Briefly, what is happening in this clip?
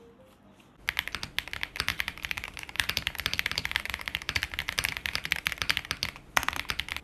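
Fast continuous typing on a QK65 R2 mechanical keyboard: gasket-mounted FR4 plate, Tecsee Aurora switches, lubed TX stabilisers, PBTFans keycaps, plate and case foam.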